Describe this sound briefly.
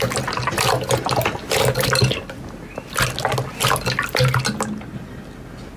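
Hands squeezing and kneading clear jelly slime in a glass bowl, with wet squelches, pops and sticky crackles. After a short break comes a louder, crisper run of rapid crackling and tearing as a thick green slime is pressed and pulled apart.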